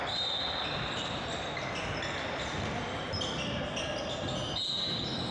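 Basketball game in an echoing gym: a ball bouncing on the hardwood floor, sneakers squeaking briefly twice, and the voices of players and spectators in the hall.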